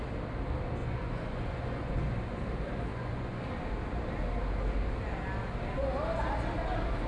Changhua Station, Taiwan - station
From station hall to station platform, Zoom H4n+ Soundman OKM II
Changhua County, Taiwan, 8 October, 15:16